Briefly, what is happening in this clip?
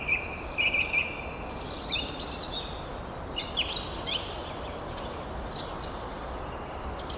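Several forest birds calling and singing: short chirps, quick trills and falling whistled notes in clusters, over a steady low background noise.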